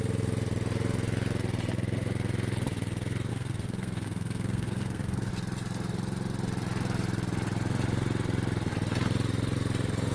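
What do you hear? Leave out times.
Small single-cylinder engine of a walk-behind gas lawn mower running steadily at a constant high speed; the owner thinks its carburetor is stuck on high.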